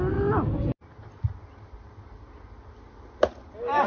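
A person laughing, cut off abruptly about a second in, then quiet outdoor ballpark background. Near the end a single sharp crack of a bat hitting a pitched baseball, followed at once by people starting to shout.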